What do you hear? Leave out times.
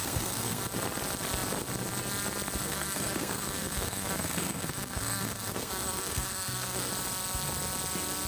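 DJI F550 hexacopter's six electric motors and propellers.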